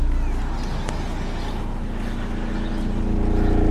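Rockford Fosgate subwoofer in a ported enclosure playing a steady 29 Hz sine test tone from a phone tone-generator app: a deep, steady hum with overtones. At this frequency, near the box's port tuning, the cone barely moves and most of the sound comes out of the port.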